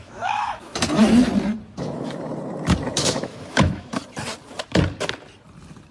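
Skateboard wheels rolling on concrete, broken by several sharp clacks and slaps of the board popping and landing on ledges and the ground.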